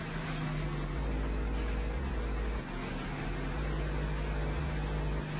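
High-powered car audio subwoofer system playing bass-heavy material at competition volume. Very deep bass notes start and stop about every second over a steady lower drone.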